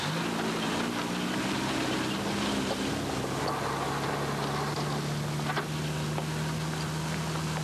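Ford Transit pickup's engine as it pulls away along a gravel track: the note dips, rises as it accelerates, then holds steady.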